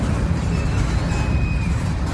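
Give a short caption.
Tail end of a freight train rolling past: a steady low rumble of boxcar wheels on the rail, easing slightly as the last car goes by, with a few faint high squeals.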